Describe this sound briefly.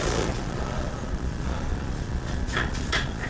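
Handling sounds of a wooden recurve bow being strung as the string is seated in the limb-tip grooves.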